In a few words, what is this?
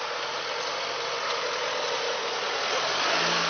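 car engine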